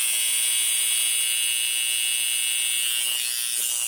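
Homemade 'water spark plug' chamber running, its arc glowing blue while air and water are fed through it: a loud, steady, high-pitched buzzing hiss. The builder takes the extra noise with water in the feed as a sign that a reaction is happening.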